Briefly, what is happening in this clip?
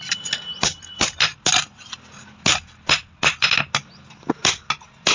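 Blacksmith's hand hammer striking red-hot steel held on an anvil, forging a rod flat into a spear blade.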